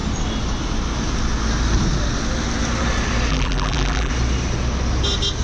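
Floodwater rushing over a road with a motorcycle engine running low underneath, and a quick run of short, high beeps about five and a half seconds in.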